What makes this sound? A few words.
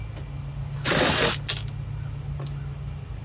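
cordless drill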